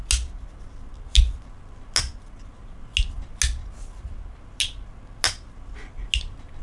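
Lake Champlain Barlow slipjoint pocket knife being flicked open and shut by hand, its stiff backspring snapping the blade into place with a sharp click each time: about ten clicks, irregularly spaced. This is the knife's "walk and talk": a "thwack, thwack" from strong spring tension.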